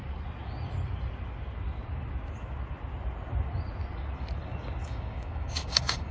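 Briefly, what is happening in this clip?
Freight train approaching.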